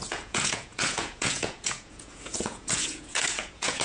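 A deck of oracle cards being shuffled by hand: a quick run of short, papery slaps and flicks, a few each second, with a short pause about halfway.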